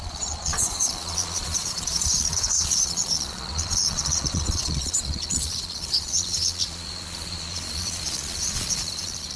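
A large flock of migrating swallows twittering overhead: a busy scatter of short high chirps, thickest in the first half and thinning out later. A steady high thin tone runs underneath, and wind rumbles on the microphone.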